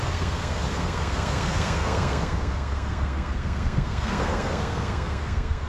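Small sea waves breaking and washing onto a sandy shore, the wash swelling a couple of times, with wind rumbling on the microphone.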